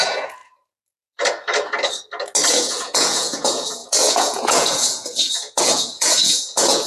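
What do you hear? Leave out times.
Whole wheat grains being dry-roasted in a metal karahi, stirred with a perforated metal skimmer: repeated scraping strokes of the spoon across the pan, with the grains rattling and sliding over the metal.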